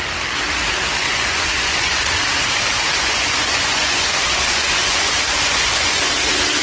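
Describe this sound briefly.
Model trains rolling over plastic-roadbed track: a steady rushing hiss of wheels and motors.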